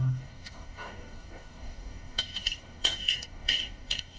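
A person chewing a mouthful of lasagne close to a headset microphone. A short hummed "mm" at the start, then a run of sharp wet clicks and smacks from about halfway on.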